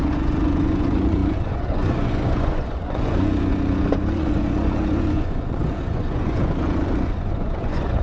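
Bajaj Pulsar 220 motorcycle's single-cylinder engine running as the bike rolls down a rough dirt track. There is a steady low rumble and rushing noise throughout, and the engine's hum stands out in a few stretches.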